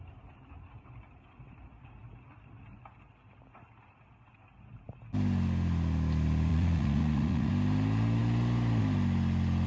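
Off-road Jeep's engine running hard under load as it crawls up a rocky ledge, starting abruptly a little over halfway through; its pitch rises and falls once near the end. Before it, quieter muffled noise with a few knocks.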